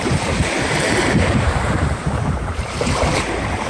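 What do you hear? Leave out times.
Wind buffeting the microphone in irregular gusts over small waves lapping on a sandy beach.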